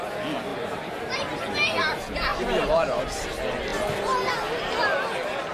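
Several voices shouting and calling over one another, the on-field calls of Australian rules footballers and spectators, with no clear words; the loudest calls come about halfway through.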